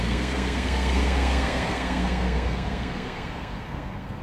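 A passing motor vehicle: a steady rumble and rush that swells to its loudest about a second in and fades away by about four seconds in.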